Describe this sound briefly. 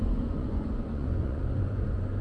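City street traffic.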